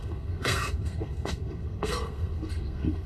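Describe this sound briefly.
Metal spoons and forks clinking and scraping against ceramic plates and bowls while people eat, with scattered sharp clinks.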